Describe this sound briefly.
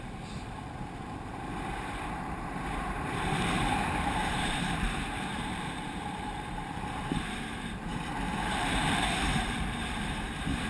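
Wind rushing over the microphone of a camera worn by a paraglider pilot in flight, swelling and easing.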